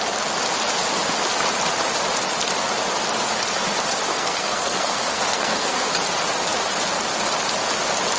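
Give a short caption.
Heavy rain falling steadily on a parking lot, an even hiss that neither builds nor fades.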